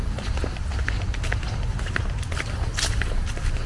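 Footsteps of a person walking on a concrete sidewalk, a few light steps a second, over a steady low rumble.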